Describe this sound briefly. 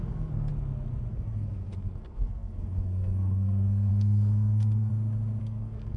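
2010 Corvette ZR1's supercharged 6.2-litre V8 heard from inside the cabin, its note falling as the car slows off the throttle.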